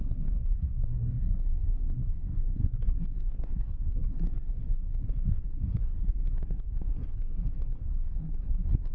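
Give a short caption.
Steady low rumble of a vehicle driving: engine and tyre noise with no sharp events.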